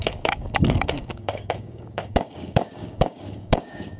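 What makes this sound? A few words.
pistol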